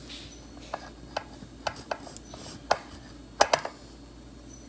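A few light, scattered clicks and knocks from things being handled on a kitchen counter, the loudest two close together about three and a half seconds in, over a steady low hum.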